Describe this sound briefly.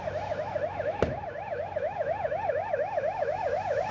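Ambulance siren sounding.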